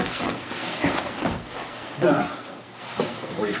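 Two grapplers shifting and scuffing their bodies and clothing on a foam training mat, with a faint low thump about one and a half seconds in. Short bits of voice come in about two seconds in and again near the end.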